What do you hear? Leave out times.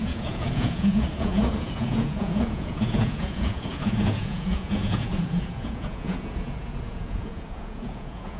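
A train running along the station tracks, its wheels rumbling and clattering over rail joints.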